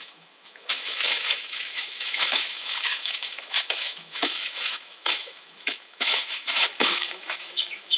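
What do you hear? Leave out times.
Dry leaf litter and twigs rustling and crackling underfoot and under hand.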